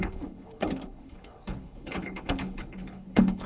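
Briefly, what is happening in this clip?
Claas Lexion 530 combine harvester: scattered mechanical clicks and knocks.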